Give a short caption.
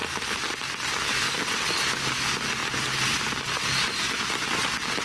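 Steady rain pattering on the camp tarp overhead, a dense even hiss of fine drop ticks.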